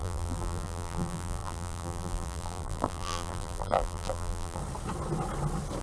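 Vauxhall Astra Mk3 heard from inside the cabin while driving along a rutted dirt track: a steady low engine and road rumble with scattered knocks and clicks from the rough ground. It cuts off suddenly near the end.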